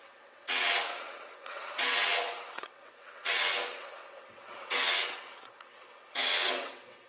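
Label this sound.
aerosol spray can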